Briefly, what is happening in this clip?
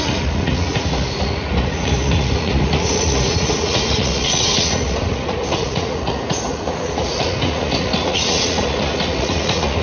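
Western Railway suburban electric multiple-unit local trains running past, the wheels clattering rapidly over the rail joints.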